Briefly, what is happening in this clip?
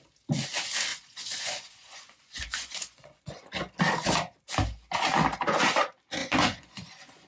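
Hands handling and opening a cardboard box.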